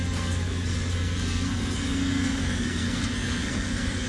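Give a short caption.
Caterpillar hydraulic excavator's diesel engine running steadily as the machine digs and lifts a bucket of soil.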